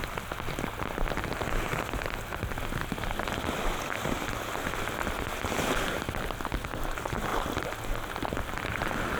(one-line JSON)
{"title": "Kopalino, beach - torrential rain", "date": "2016-05-27 13:43:00", "description": "walking along the sea shore in rain with the hood of my jacket on. rain drops drumming on the fabric, muted sound of the waves. rain easing off. (sony d50 + luhd pm-01bins)", "latitude": "54.81", "longitude": "17.82", "altitude": "6", "timezone": "Europe/Warsaw"}